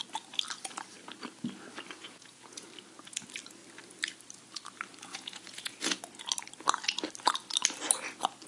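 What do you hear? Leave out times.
Two people chewing raw honeycomb close to the microphone.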